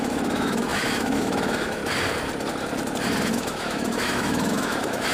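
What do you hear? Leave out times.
Dirt bike engine running at low revs.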